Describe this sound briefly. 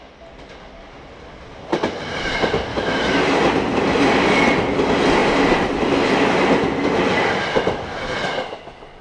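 An electric commuter train passing close by over a level crossing, its wheels clattering over the rail joints.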